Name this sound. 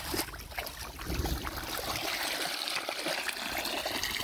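water draining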